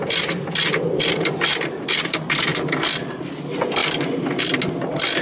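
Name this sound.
ratchet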